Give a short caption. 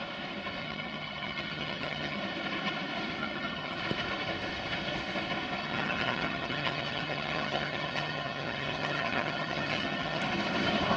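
Steam locomotive hauling a passenger train, its exhaust beats and the coaches running continuously.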